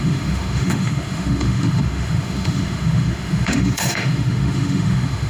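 Sharp mechanical clicks from push-button switches and a contactor on a small emergency-stop control panel, a short cluster of them about three and a half seconds in, over a steady low hum.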